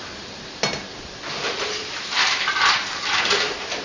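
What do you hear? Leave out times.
Mussels in their shells tipped into a hot frying pan of white-wine sauce: hissing and sizzling as they hit the liquid, with shells clattering as the pan is shaken over a gas flame.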